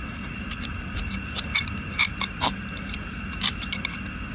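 Adjustable wrench clicking on a brass reducing bush and T fitting as the bush is screwed into the tee: a handful of light metallic clicks at uneven intervals.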